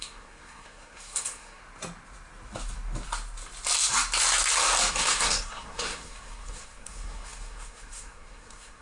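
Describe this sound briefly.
A stack of baseball cards being handled and slid through the hands.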